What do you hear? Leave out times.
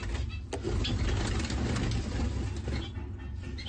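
Small caged finches fluttering their wings as they fly between perches, with faint short chirps, over a steady low rumble.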